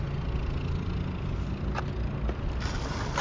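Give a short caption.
Steady low rumble.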